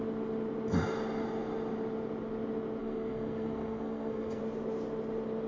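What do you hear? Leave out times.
Steady electrical hum with two held tones over faint hiss.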